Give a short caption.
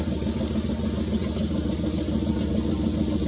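Boat motor idling steadily.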